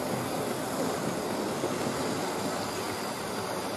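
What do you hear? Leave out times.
Model railway train running on the layout's track.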